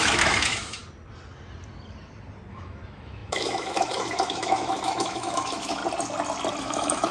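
A short, loud rush of noise in the first second. Then, from about halfway in, a water dispenser's stream pours steadily into a glass over ice cubes, filling the glass, and cuts off abruptly at the end.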